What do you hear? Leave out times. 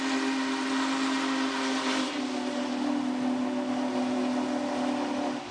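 Union Pacific 4014 Big Boy steam locomotive's whistle sounding two long blasts.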